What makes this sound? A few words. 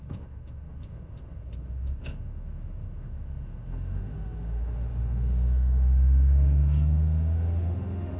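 truck engine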